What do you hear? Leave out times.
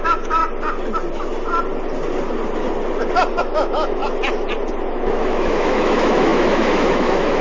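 Steady rumble of a moving subway train heard from inside the car, with men's voices talking and laughing over it.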